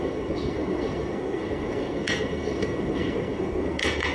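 Sharp plastic clicks as a replacement battery door is worked onto a Yongnuo speedlight and clipped into place: one click about halfway through, then two quick clicks near the end.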